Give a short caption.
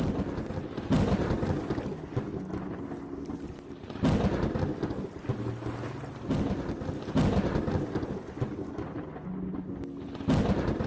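Thunderstorm: steady rain under rolling thunder.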